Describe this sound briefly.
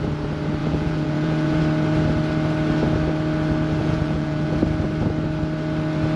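A Baja speedboat's V8 engine runs at a steady high speed, holding about 48 mph with no change in pitch. Wind and rushing water noise lie thick under the engine tone.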